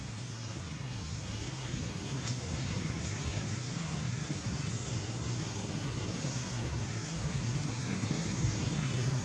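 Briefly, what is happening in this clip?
Outdoor ambience.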